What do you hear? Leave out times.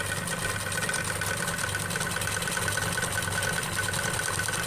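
Single-needle embroidery machine running steadily at speed, its needle stitching in a fast, even rhythm as the hooped cloth is moved by hand to fill in wave stitch.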